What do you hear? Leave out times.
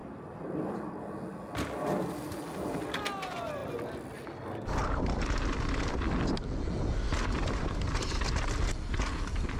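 Mountain bike ridden down a dirt trail, heard from a camera on the rider.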